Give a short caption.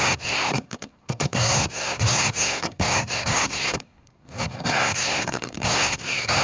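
Ice scraper scraping ice and snow off a car window in repeated rasping strokes, with a few short pauses.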